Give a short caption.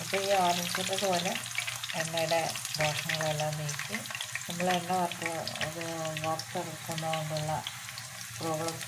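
Ragi-battered orange fritters deep-frying in hot oil in a nonstick pan: a continuous sizzle with fine crackles.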